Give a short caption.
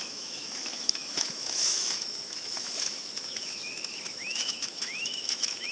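Outdoor ambience: a steady high insect drone, with a bird calling in repeated short curved chirps at two points. A few sharp clicks and knocks as camping gear and food packets are handled and set down on the cloth and stones.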